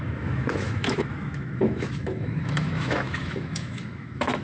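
A few short sharp clicks and knocks from wiring being handled and fitted around a car's hood hinge, over a low steady background hum.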